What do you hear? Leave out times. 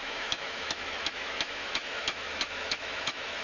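Electric arc welding: a steady crackle and hiss over a low hum.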